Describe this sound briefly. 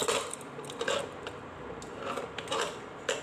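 Aluminium inner-lid pressure cooker being opened: the lid and its handle are twisted and worked free of the rim, giving a string of separate metallic clicks and clinks.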